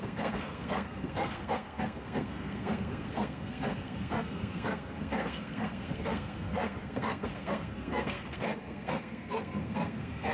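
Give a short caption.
Steam-hauled passenger coaches rolling past close by, their wheels clicking over the rail joints in a steady clickety-clack over a continuous hiss.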